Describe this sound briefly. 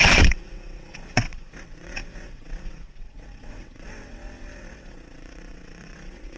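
2003 Honda CRF450R's single-cylinder four-stroke engine running as the dirt bike is ridden over rough trail, its pitch rising and falling with the throttle.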